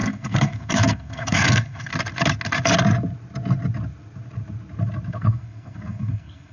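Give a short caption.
Red squirrel scrabbling and scratching its claws on the wooden nest box at the entrance hole, heard from inside the box.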